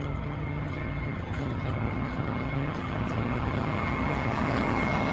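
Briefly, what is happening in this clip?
Road traffic passing on a wet road.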